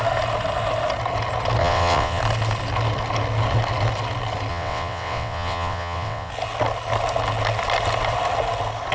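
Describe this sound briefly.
Steady low rumble of a cyclocross bike riding over grass, heard from a camera mounted on the bike, with scattered clicks and knocks.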